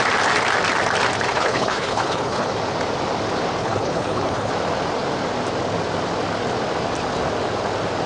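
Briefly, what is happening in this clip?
Audience applauding at the close of a speech.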